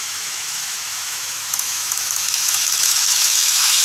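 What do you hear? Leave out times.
KATO model train running on plastic sectional track.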